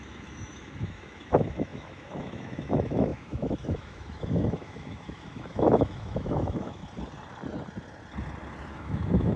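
A parked motor coach's diesel engine idling, with irregular muffled rushes of noise coming and going over it.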